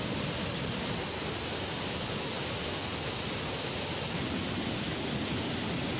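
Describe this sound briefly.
Rainwater rushing over a tank's surplus weir.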